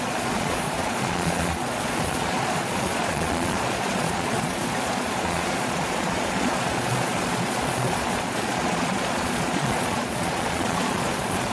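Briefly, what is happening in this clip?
Small waterfall: river water pouring over a rock ledge and churning white into a pool below, a steady rushing noise.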